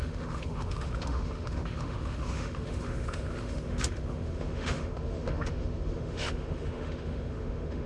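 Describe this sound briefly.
Boat motor running steadily with a low rumble and a steady hum, water noise around the hull, and scattered small clicks and ticks.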